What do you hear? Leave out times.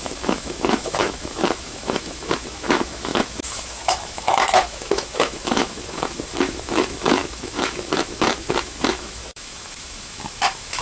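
Close-up crunching of chunks of white chalk being bitten and chewed.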